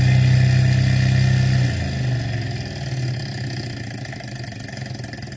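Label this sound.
Stirling engine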